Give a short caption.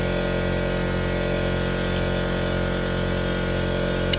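Steady electrical hum made of several even, unchanging tones.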